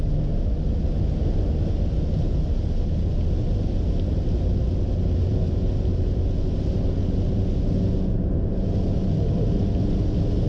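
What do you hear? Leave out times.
Steady road noise inside a car cruising on a rain-soaked expressway.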